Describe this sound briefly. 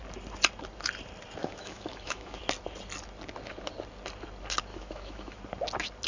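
Close-up mouth sounds of eating chicken adobo and watermelon.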